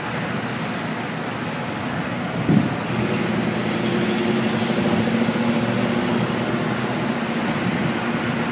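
An engine's steady low hum that sets in with a thump about two and a half seconds in and then runs on, over a constant rushing background.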